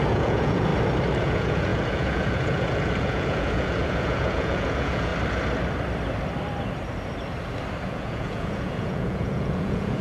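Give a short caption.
EMD GP7 diesel locomotive with its 16-cylinder two-stroke engine running as it approaches at low speed with a passenger train.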